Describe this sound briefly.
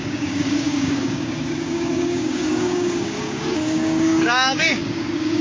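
Formula 1 car engines heard from afar, their pitch climbing again and again as they accelerate, dropping back at each gear change.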